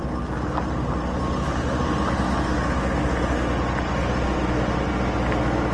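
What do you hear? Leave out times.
An engine running steadily.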